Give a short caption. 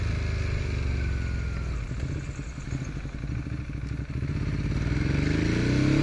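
Ducati Hypermotard's L-twin engine running on the move, with wind noise on the rider's chest microphone.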